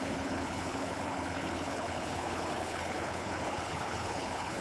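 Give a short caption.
New Holland CR8.80 combine harvester running as it cuts and threshes grain: a steady, loud mechanical drone of engine and machinery.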